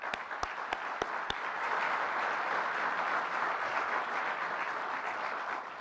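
Audience applauding, a steady patter of many hands clapping that eases slightly near the end. A few sharp, evenly spaced clicks stand out in the first second and a half.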